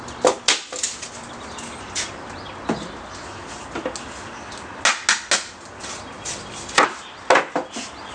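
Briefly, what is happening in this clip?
Sharp knocks and paper handling as kraft paper is spread over a workbench.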